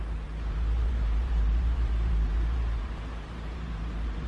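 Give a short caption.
Steady low mechanical hum over a haze of noise.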